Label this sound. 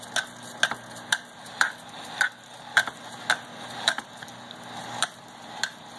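spiralizer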